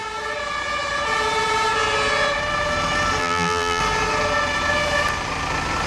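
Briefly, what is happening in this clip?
German two-tone fire-engine sirens sounding as a convoy of fire trucks drives past, one siren after another, each alternating evenly between a high and a low note.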